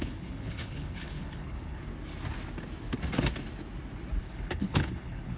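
Steady low rumble of a car in motion, with a few sharp clicks and knocks, the loudest about three and four and a half seconds in.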